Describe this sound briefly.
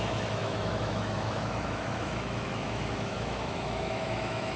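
Several gas-powered leaf blowers running together: Stihl backpack blowers and a wheeled walk-behind blower, a steady engine note with a rushing of air. The pitch swells and falls a few times as throttles change.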